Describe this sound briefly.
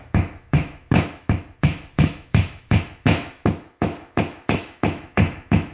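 Claw hammer tapping a plastic drywall anchor into a pre-drilled hole in sheetrock to set it flush.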